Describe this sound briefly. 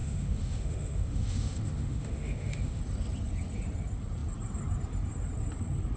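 Steady high-pitched insect chirring, over a low rumble.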